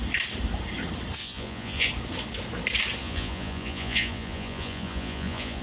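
Pages of a book being leafed through close to a microphone: several short, soft paper rustles with quiet pauses between them.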